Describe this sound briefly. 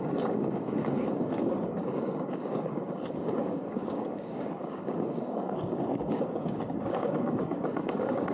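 Small cruiser skateboard wheels rolling over paving slabs: a steady rumble.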